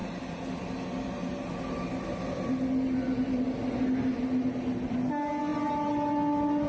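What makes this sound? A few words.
passenger train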